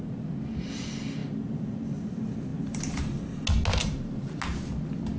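Computer keyboard keystrokes: a short cluster of sharp clicks between about three and five seconds in, the loudest with a dull thud, over a steady low hum.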